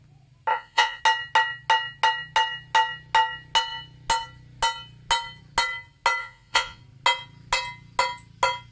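Hammer striking the edge of a thin stone slab to trim it, chipping off flakes: about twenty sharp, ringing clinks starting about half a second in, about three a second at first and then about two a second.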